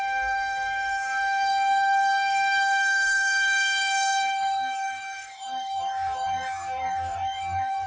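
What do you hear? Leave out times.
Federal Signal 2001-130 outdoor warning siren sounding a steady tone for a tornado warning.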